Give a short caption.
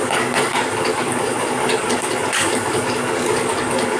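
A small kitchen knife cutting through a hard raw carrot onto a plastic plate.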